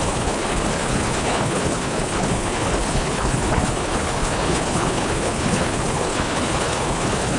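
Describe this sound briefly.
Mountain stream flowing steadily over rocks into a shallow pool, a constant rushing and babbling of water.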